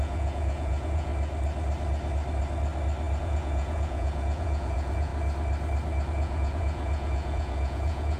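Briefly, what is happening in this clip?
Parked Norfolk Southern diesel-electric locomotives idling: a steady, evenly throbbing low rumble.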